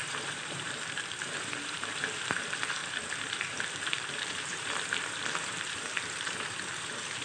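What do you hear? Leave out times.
Ash gourd cubes frying in oil in a kadai: a steady sizzle with small scattered crackles.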